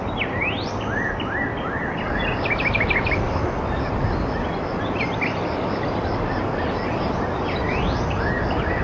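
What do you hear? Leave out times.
Small birds chirping and trilling again and again over a steady rushing background noise.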